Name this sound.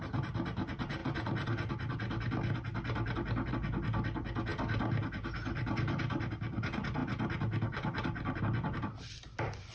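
scratch-off card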